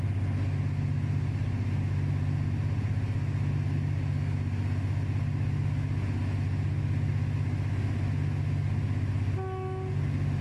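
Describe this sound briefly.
Diesel engine of a State Railway of Thailand Alsthom diesel-electric locomotive running steadily at close range: a deep, even throb with a slow regular pulse.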